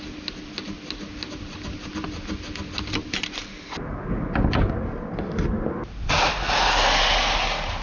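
Woodworking handling sounds: a run of light, evenly spaced ticks, then a sharp knock about four and a half seconds in and a scrape lasting about two seconds, as an aluminium track-saw guide rail is set down and slid on an oak board.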